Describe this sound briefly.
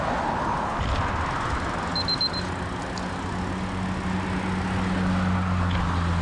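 Road traffic: motor vehicles passing close by over a constant road noise, their engine hum swelling and fading.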